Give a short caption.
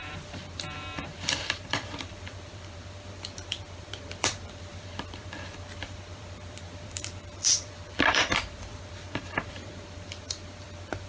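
Plastic LEGO bricks clicking as they are handled and pressed together: scattered sharp clicks.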